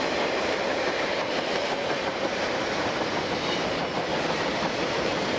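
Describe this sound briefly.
Freight train of loaded flatcars rolling past: a steady, unbroken noise of steel wheels running on the rails.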